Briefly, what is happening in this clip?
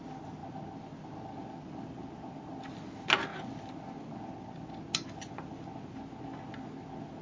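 A handful of small, sharp clicks and taps from handling a carbon rod blank, thread and a small trimming blade while finishing a thread wrap.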